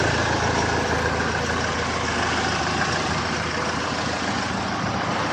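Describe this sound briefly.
Honda Accord i-CTDi four-cylinder diesel idling steadily through a straight-through 2¼-inch exhaust with the catalytic converter deleted.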